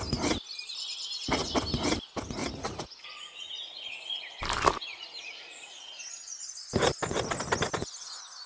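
A miniature trowel scraping and spreading wet cement mortar in several short strokes, each under a second. Birds chirp in the background between the strokes.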